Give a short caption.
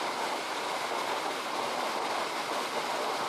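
Loud, steady rush of water pouring over granite boulders, like a waterfall or cascade.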